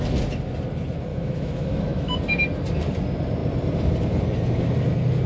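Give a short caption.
Inside a MAN A22 city bus on the move: a steady low engine and drivetrain drone mixed with road noise.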